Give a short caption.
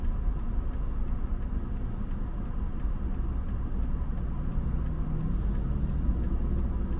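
A car driving on city roads.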